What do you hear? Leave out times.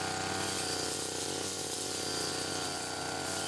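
Two-stroke backpack brush cutter running at low throttle while its spinning metal blade cuts grass.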